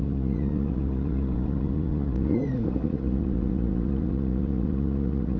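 Superbike engine idling steadily, with one quick throttle blip about two and a half seconds in that rises and falls in pitch.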